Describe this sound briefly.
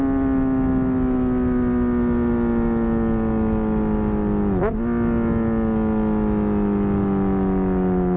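Honda CBR600RR inline-four through a slip-on exhaust, heard from the rider's helmet while riding. The engine note falls slowly for most of the stretch.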